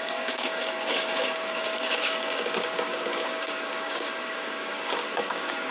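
Hydraulic floor jack being moved and worked under a car's rear suspension wishbone: a run of small metallic clicks and rattles, with a couple of sharper knocks, over a steady faint hum.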